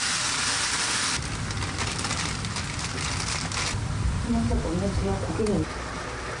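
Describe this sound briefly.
Thin slices of hanwoo striploin beef sizzling in a hot frying pan.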